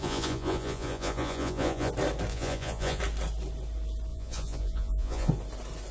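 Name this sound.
bread knife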